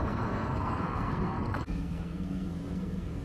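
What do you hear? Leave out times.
Outdoor street ambience.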